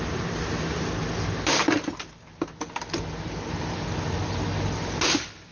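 Two sharp cracks about three and a half seconds apart as the plastic space heater is struck and its housing breaks, with a few small clattering clicks of pieces just after the first crack.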